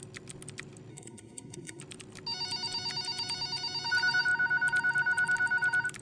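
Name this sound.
telephone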